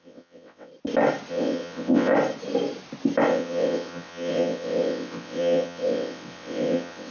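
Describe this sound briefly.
Steel plane iron in a Veritas Mark II honing guide being stroked back and forth on fine abrasive honing film to hone a micro bevel.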